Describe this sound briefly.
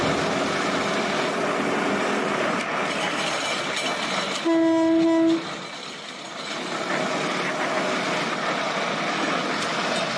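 Small motorized rail speeder running along old rails, a steady mix of engine and wheel-on-rail noise.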